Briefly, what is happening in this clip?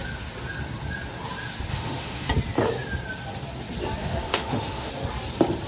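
Crab pieces, scallions and chili sizzling in a hot wok while a ladle stirs and tosses them, with scattered clicks and knocks.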